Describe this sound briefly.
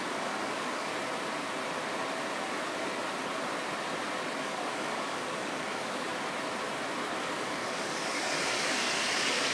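Powder coating booth's extraction fan running with a steady, loud rush of air.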